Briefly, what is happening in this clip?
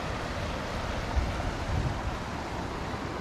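Hann River water rushing over low rock rapids, a steady wash, with wind buffeting the microphone in uneven low gusts.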